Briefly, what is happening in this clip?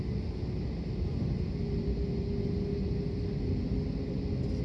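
Airbus A320 cabin noise on the ground.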